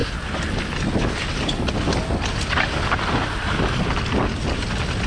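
Wind rushing over the microphone during a fast mountain-bike descent, with a steady rumble and frequent short knocks and rattles from the bike running over rough trail.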